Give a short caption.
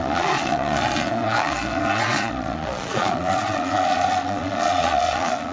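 Racing powerboat's outboard engines running at high speed on a fast pass over water, a loud, continuous whine whose pitch wavers up and down.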